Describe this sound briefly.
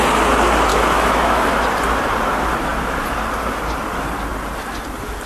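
A car driving past on the street.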